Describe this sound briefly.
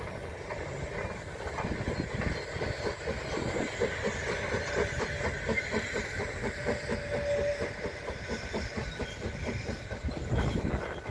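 Narrow-gauge steam locomotive pulling a train away.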